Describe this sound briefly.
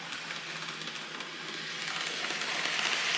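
Greenmax N-gauge powered model of a Shizuoka Railway A3000 two-car train running on layout track: a hissing motor and wheel-rolling noise that swells loud as the train passes close and fades as it runs away, several times over, with four brief sharp drops. A faint steady low hum sits underneath.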